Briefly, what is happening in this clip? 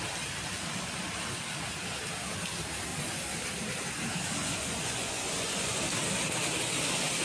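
Heavy rain falling.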